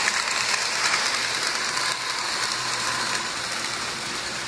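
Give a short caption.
HO scale model trains running on the layout.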